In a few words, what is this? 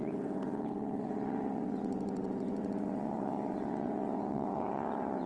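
aircraft engine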